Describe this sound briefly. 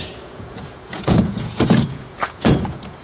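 Four sharp knocks as a Reico Titan electric camper jack is handled and seated in its mounting bracket on the camper's side.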